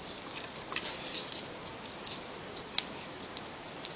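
Hand stripping rosemary leaves and scattering them onto vegetables in an aluminium-foil baking pan: faint small ticks and crackles, with one sharper click about three seconds in.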